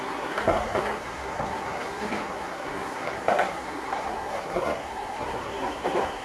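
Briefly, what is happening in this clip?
Meitetsu express train running steadily, heard from inside the passenger car: a continuous rumble with steady humming tones, and the wheels clacking over rail joints now and then.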